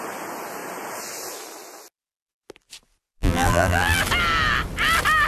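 A steady hiss of a sparking tool cutting at a metal door, which cuts off abruptly about two seconds in. After a short silence, the loud rumble of a burning house sets in with a man's voice wailing in rising and falling cries.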